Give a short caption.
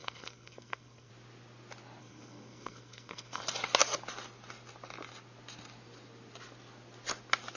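A paper instruction leaflet and card being handled and unfolded from a lighter's collector tin: faint rustling of paper with light taps and clicks, coming in short clusters.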